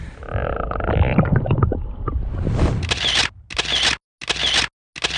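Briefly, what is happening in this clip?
Shallow stream water sloshing and splashing, with rumbling handling noise, as a trout is let go from the hands.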